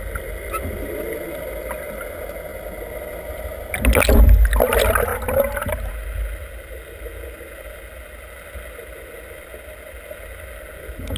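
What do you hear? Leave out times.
Sea water heard through a GoPro HERO2's waterproof housing.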